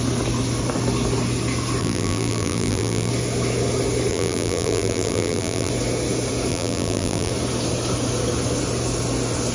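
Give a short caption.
A steady low machine hum under an even hiss, unchanging throughout.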